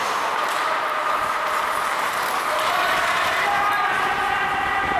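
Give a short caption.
Ice hockey in play heard on the ice.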